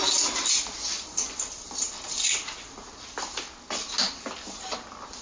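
Footsteps on a hard floor and a door being handled: a dozen or so irregular light clicks and knocks, a few sharper and brighter.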